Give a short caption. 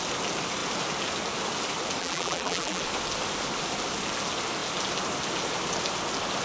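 Steady heavy rain falling.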